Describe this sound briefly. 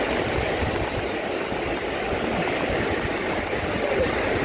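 Small sea waves breaking and washing up on a beach: a steady surf noise that swells and eases gently.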